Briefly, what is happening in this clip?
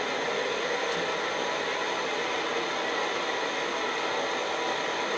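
Optimus 111 paraffin stove's roarer burner running under a kettle, a loud, steady, even rushing noise that does not change.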